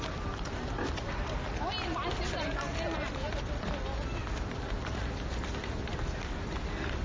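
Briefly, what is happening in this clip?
City street background picked up by a handheld phone microphone.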